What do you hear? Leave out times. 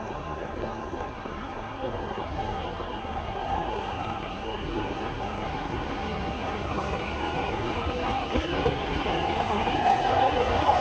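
Melbourne Metro electric suburban train slowing into a station: several falling tones from its traction motors whine down in pitch as it brakes, over a steady rumble of wheels on rail.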